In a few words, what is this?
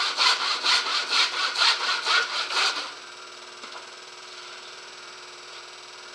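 handsaw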